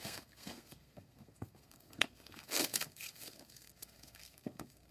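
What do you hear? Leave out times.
Paper being handled: irregular rustling, crinkling and tearing in bursts, with a few sharp clicks.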